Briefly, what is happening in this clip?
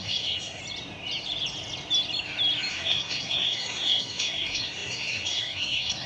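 Many small birds chirping and singing at once, a dense continuous chorus of short high chirps, over a faint steady low hum.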